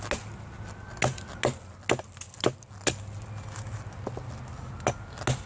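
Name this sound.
hatchet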